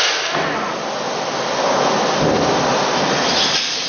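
Steady high-pressure hissing rush of a polyurea spray gun fed by a Graco Reactor E-XP2 proportioner, firing a test shot. It is loudest at the start, dips, and swells again near the end.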